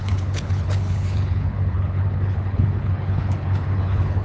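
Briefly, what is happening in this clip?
A motor vehicle engine idling steadily with a low, even hum, with a few light clicks and rustles on top.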